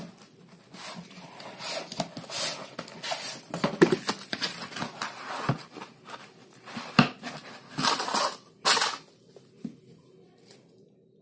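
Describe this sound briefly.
A cardboard firework box and its paper packaging being handled and unpacked. Scattered taps and scrapes come first.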